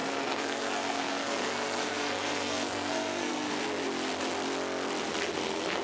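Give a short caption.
Harley-Davidson Sportster V-twin held at high revs through a long burnout, its rear tyre spinning against the pavement in a steady loud drone with a hiss of tyre noise.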